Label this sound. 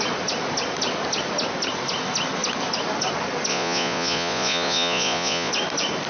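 chirping animal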